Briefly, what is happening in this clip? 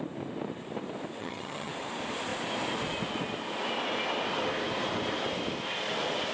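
Airbus A380 jet engines on final approach passing low overhead.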